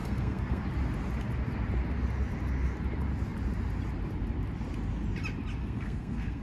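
Outdoor ambience: a steady low rumble, with a few short bird calls about five seconds in.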